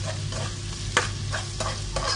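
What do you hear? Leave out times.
Chopped ginger and red onion sizzling in oil in a metal wok, with a metal spoon stirring them and clicking and scraping against the pan.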